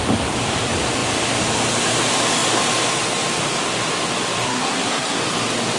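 Water jets of an automatic train-washing machine spraying a slow-moving Shinkansen train: a steady hiss of spray. A low rumble underneath drops away about two seconds in.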